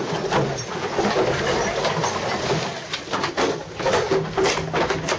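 Irregular clatter, knocks and rustling of junk and debris being shifted and stepped through in a cluttered room.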